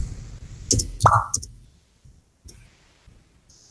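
A dull thump right at the start, then a quick run of three or four sharp clicks and knocks about a second in, the loudest with a short ringing tail.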